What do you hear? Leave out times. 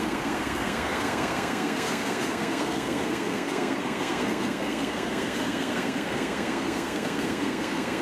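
New York City subway train running through the station on steel rails, a loud steady rumble and clatter of wheels with a faint high whine.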